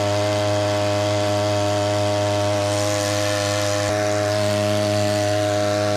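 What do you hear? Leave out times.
Small air-cooled two-stroke outboard motor on an inflatable boat, running steadily at one even speed and pushing the boat along, with a buzzy, chainsaw-like tone.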